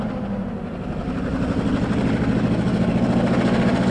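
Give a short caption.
EMD 567 diesel of an SD9 locomotive working under load while plowing snow, with a steady wash of wind and snow noise.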